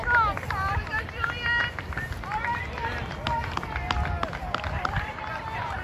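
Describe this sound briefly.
Several young people's voices talking and calling at once, overlapping and too indistinct to make out, with scattered soft footfalls of runners on grass.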